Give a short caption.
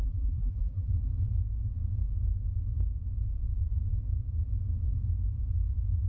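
Steady low rumble of a car driving along a highway, road and engine noise heard from inside the cabin.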